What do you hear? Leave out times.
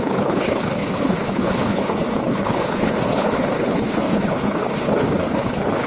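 Eurocopter EC-135's twin turbine engines whining and main rotor turning while the helicopter runs on the ground on its skids.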